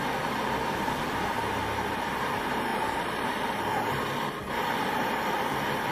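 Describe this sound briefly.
Jeweller's gas torch flame hissing steadily while heating a gold pendant.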